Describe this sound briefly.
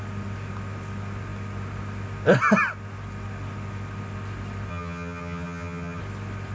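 Steady low electrical hum.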